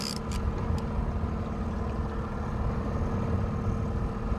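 Boat engine running steadily at trolling speed: a constant low rumble with a steady hum, with a couple of faint clicks in the first second.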